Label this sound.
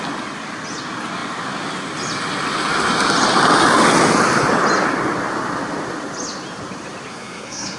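vehicle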